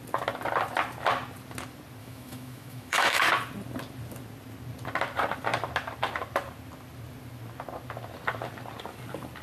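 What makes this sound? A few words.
plastic toys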